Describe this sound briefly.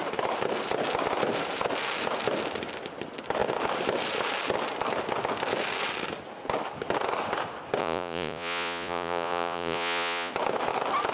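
Aerial fireworks display: shells bursting one after another, with dense bangs and crackles in quick succession.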